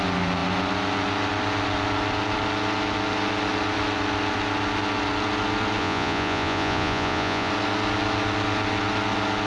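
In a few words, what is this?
paramotor engine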